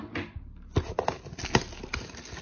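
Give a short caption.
Cellophane shrink wrap being torn and crumpled off a cardboard trading-card box: a run of short crackles and rips.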